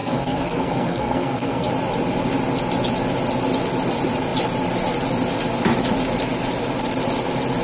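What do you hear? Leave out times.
Sweet corn and dill pakoras deep-frying in hot oil: a steady sizzle and bubbling.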